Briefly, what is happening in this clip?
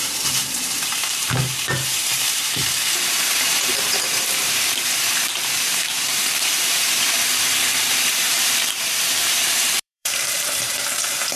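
Pork belly slices sizzling as they fry in a nonstick frying pan.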